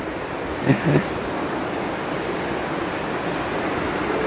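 Steady rushing noise that grows slightly louder, with a couple of brief faint voice sounds about a second in.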